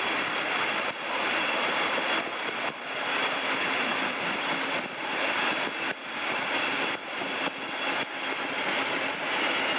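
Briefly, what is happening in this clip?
DB class 218 diesel-hydraulic locomotive working hard as it hauls the train up a steep incline, heard from a coach window over steady wheel and rail noise, with a faint steady whine running through it.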